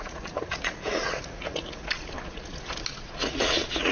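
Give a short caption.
Close-up eating sounds: biting into and sucking at a fatty piece of steamed fish in chili sauce, with wet mouth smacks and sharp little clicks in irregular bursts.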